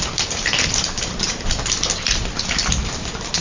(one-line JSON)
{"title": "Rumelange, Luxembourg - Hutberg mine", "date": "2015-05-23 08:30:00", "description": "Very quiet ambience in an abandoned mine called Hutberg.", "latitude": "49.47", "longitude": "6.02", "altitude": "393", "timezone": "Europe/Luxembourg"}